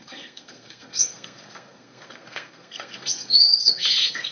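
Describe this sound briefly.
Seagreen parrotfinches calling with short, high-pitched chirps.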